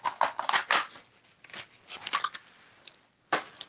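Handling noise from a plastic blister-carded toy car package and a die-cast model: a quick run of crinkles and clicks in the first second, then a few scattered ones, with a last short cluster near the end.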